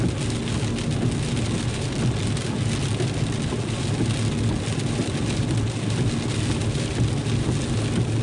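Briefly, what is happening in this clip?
Steady noise inside a car driving in the rain: rain on the car and tyres on the wet road over a low, constant road drone.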